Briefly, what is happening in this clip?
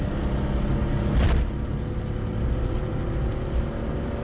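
A 1992 Geo Metro XFi's 1.0-litre three-cylinder engine on a full-throttle acceleration run from a standstill, heard from inside the cabin. The revs climb in each gear with three upshifts.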